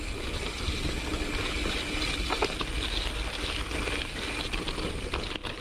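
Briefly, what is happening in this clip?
Mountain bike riding over a rough, muddy dirt trail: the chain and frame rattle and click over the bumps above a constant low rumble of tyre and ride noise.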